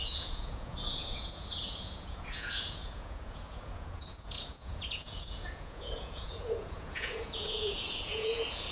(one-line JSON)
{"title": "Court-St.-Étienne, Belgique - Rural landscape", "date": "2016-03-15 12:45:00", "description": "In a rural landscape, a person is working in a garden, quite far, and birds sing in the forest.", "latitude": "50.65", "longitude": "4.52", "altitude": "98", "timezone": "Europe/Brussels"}